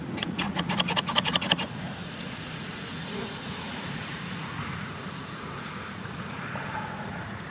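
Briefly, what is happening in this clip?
Wind on the microphone, a steady low rush.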